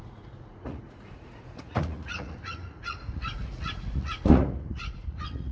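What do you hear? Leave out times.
Two-by-four lumber being slid into a pickup bed: wooden knocks, scrapes and short squeaks, with several sharp thuds.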